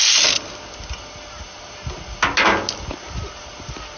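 Sheep shearing handpiece on an overhead drive running steadily, then shutting off about half a second in. After that only a few light clicks and knocks, the loudest about halfway through.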